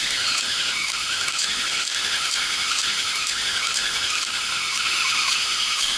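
Spinning reel on a feeder rod being wound steadily, a fish on the line. It makes a continuous whirring chatter with a short click about twice a second as the handle turns.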